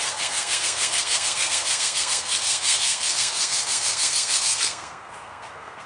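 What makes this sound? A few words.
sandpaper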